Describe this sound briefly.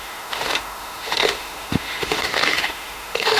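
Short-handled shovel digging into loose, dry soil: the blade scrapes in and dirt is scooped and tossed.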